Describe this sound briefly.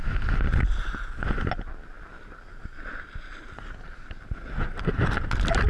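Wind rushing over an action camera's microphone while snowboarding down a groomed piste, with the board scraping over packed snow and a steady whistling tone.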